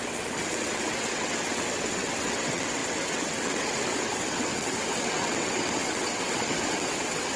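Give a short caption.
Swollen, fast-flowing river rushing past the bank at high water.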